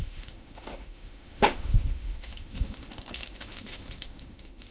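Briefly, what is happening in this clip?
Plastic wrapping of a trading-card box and packs being torn open and crinkled, in several short rustling bursts with light clicks and taps of handling between them.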